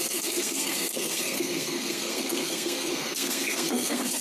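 Kitchen tap running steadily into a stainless-steel sink, splashing as millet is rinsed in a bowl under it.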